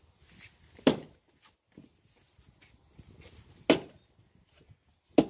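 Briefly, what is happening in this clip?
Splitting maul chopping into a cypress firewood round: four sharp blows.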